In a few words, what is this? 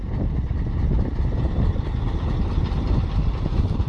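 heavy machinery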